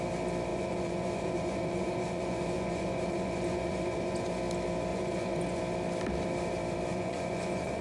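Steady background hum made of several held tones, with one faint click about six seconds in.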